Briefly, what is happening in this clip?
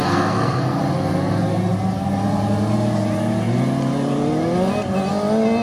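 Engines of several modified stock cars, up to 1800 cc, revving and accelerating as the pack races past on a dirt track.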